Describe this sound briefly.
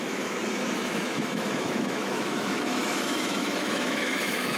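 Steady background noise, like a fan or distant traffic.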